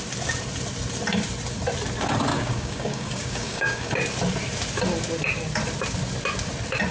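Sliced vegetables going into a hot nonstick wok of sauce, sizzling steadily, with scattered sharp clicks and knocks as a wooden spoon scrapes them out of a glass bowl against the pan.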